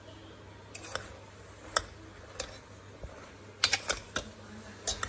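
Metal ladle clicking and scraping against a pressure cooker as chopped bottle gourd is stirred: scattered light clinks, a few clustered together, over a steady low hum.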